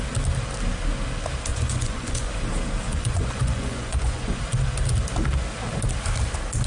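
Typing on a computer keyboard: faint, irregular keystrokes, with one louder keystroke near the end.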